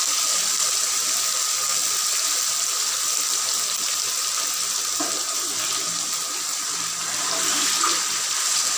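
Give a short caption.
Fish curry simmering in a pan on the stove: a steady hiss of the gravy and oil bubbling.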